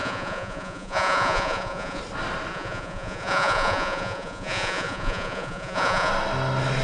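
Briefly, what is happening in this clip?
Heavy breathing.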